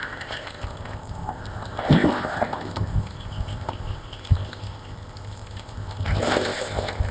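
A hooked carp splashing and thrashing at the water's surface near the bank, in two louder bursts about two seconds and six seconds in, over faint lapping water.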